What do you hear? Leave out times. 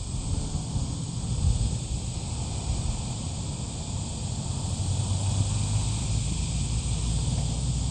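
Steady outdoor ambience: a high, even insect chorus with a low, uneven rumble underneath.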